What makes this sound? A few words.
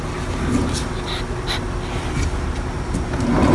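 cat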